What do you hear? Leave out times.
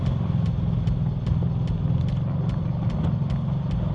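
Single-cylinder engine of a 2021 Honda Foreman Rubicon 520 ATV running steadily under load as it pushes a snow plow through heavy snow.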